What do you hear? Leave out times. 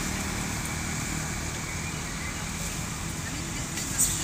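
Motor vehicle traffic: a low engine hum that slowly fades away.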